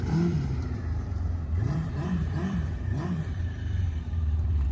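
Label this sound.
snowmobile engine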